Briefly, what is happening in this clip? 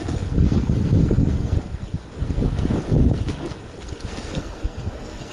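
Wind buffeting the microphone over sea water sloshing against a barnacle-covered concrete pillar and a small boat, in irregular low gusts, with scattered small clicks and knocks.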